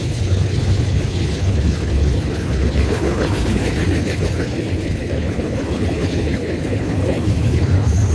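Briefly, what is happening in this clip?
Double-stack intermodal container well cars of a freight train rolling past at speed: a steady heavy rumble and clatter of steel wheels on the rails.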